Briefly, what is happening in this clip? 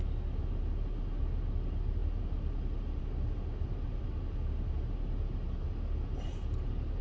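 Steady low rumble of a car idling, heard from inside the cabin.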